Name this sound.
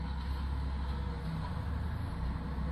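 engine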